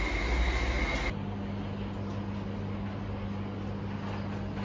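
Steady background noise: a low rumble with a faint steady high whine, cut off abruptly about a second in and replaced by a quieter steady low hum.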